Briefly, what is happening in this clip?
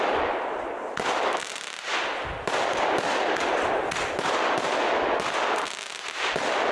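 Consumer firework cake firing continuously.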